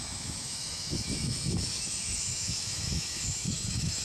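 Syma X5SW quadcopter's motors and propellers running with a steady high hiss whose pitch wavers slightly as the drone manoeuvres. Gusts of wind buffet the microphone underneath.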